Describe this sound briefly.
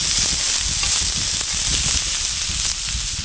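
Meat and meatballs sizzling on a grill over a campfire.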